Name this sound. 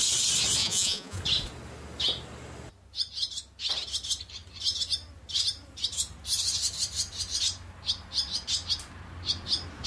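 swallows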